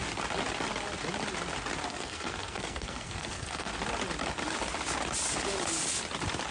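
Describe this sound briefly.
Steady rain falling on a tent, a dense patter of drops, with rustling fabric as ground sheets and bedding are spread out inside.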